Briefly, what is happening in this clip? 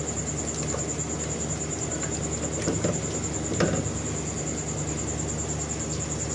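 A high, rapidly pulsing insect trill runs steadily throughout, with a few faint scrapes of a silicone spatula stirring beef pieces in a pot.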